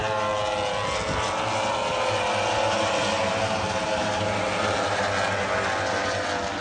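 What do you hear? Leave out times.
A pack of racing motorcycles passing at high revs, many engine notes overlapping, each dropping in pitch as it goes by.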